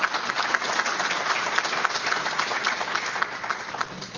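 Audience applauding, a dense patter of many hands clapping that dies away about four seconds in to a few scattered claps.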